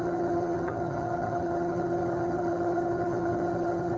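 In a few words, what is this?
table saw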